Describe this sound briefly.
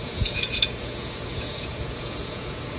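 A few light clinks of tableware.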